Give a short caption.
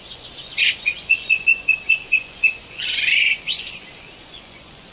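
Several wild birds calling and singing: bursts of chirps, quick trills and short whistled notes follow one another with brief pauses, over faint steady background noise.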